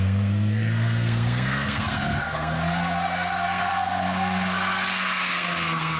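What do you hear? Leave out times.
Car driven hard through a slalom on tarmac: the engine revs rise and fall with each turn, and the tyres squeal in several long drawn-out squeals.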